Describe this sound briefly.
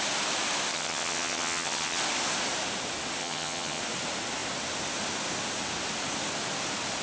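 A river in flood rushing through rapids.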